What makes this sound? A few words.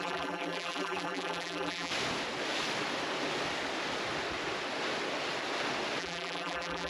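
water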